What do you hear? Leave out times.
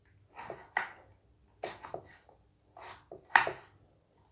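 Kitchen knife cutting green tomatoes on a wooden cutting board.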